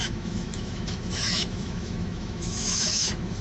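The 420HC steel blade of a JXE JXO Cavalry knife slicing through sheets of printer paper in three strokes, each a short dry hiss, with a sharp click near the end. This is a paper-cutting test of the factory edge, which shows it is sharp.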